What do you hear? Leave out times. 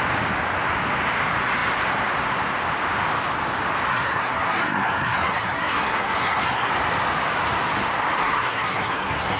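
GE C36-7i diesel-electric locomotive's diesel engine running, a steady unbroken roar with no strokes or breaks.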